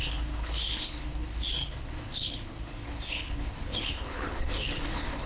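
A bird chirping over and over, short calls about twice a second, over a steady low hum. Clicks and eating sounds from people eating with their hands are mixed in, loudest about four and a half seconds in.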